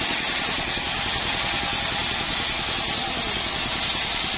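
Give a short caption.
Portable band sawmill running steadily, its engine-driven blade sawing lengthwise through a hard acacia log.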